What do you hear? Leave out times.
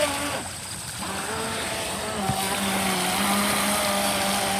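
Radio-controlled speedboat's motor whining faintly as it runs across the water.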